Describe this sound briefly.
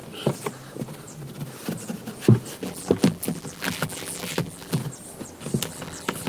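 Light scattered knocks and rubbing of a cloth wiping down a plastic window frame.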